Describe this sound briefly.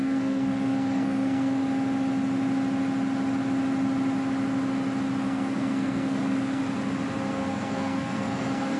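Engine-driven generator set running steadily.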